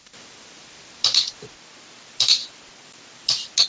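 A few faint, sharp computer clicks at irregular intervals, some in quick pairs, from a mouse and keyboard being used to edit a spreadsheet.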